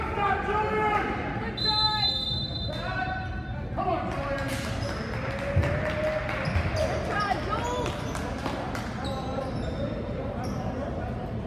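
Basketball game in a gym: players and spectators calling and shouting, a ball bouncing on the hardwood court, and a referee's whistle blown for about a second a little over a second in.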